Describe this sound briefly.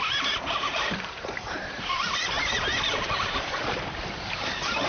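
Wind and sea water sloshing around a small fishing boat drifting on open water, a steady noise with no single loud event.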